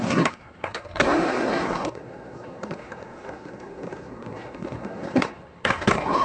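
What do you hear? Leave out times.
Skateboard wheels rolling on concrete.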